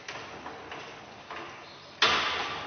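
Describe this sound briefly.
Metal clanks and clicks from a manual hydraulic drum stacker as its pump is worked by handle and foot pedal. A few sharp clanks ring out briefly.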